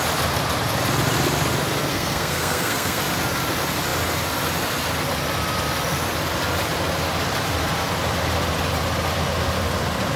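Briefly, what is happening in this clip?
Harvest machinery running steadily: the engine of a tracked rice-hauling crawler and a Kubota DC-105X combine harvester.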